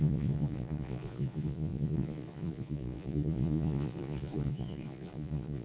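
Molten wax boiling around a wooden bee box in a wax-dip tank, a steady low bubbling and crackling as the moisture trapped in the wood boils off as steam.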